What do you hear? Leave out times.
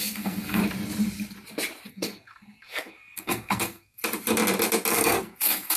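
Metal parts clattering and knocking as a stop-arm air unit and its mounting bracket are handled and set against the steel stop-arm frame. Scattered light clicks.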